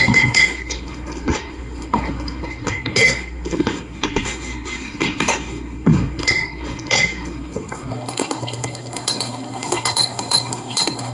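A metal spoon clinking and tapping against a small glass bowl in irregular, scattered clinks while a sauce is stirred.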